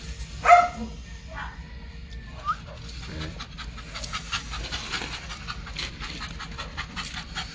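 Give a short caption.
An American bully dog panting fast and steadily.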